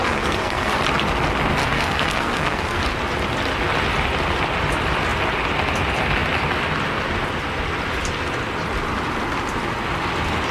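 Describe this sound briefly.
Steady rain.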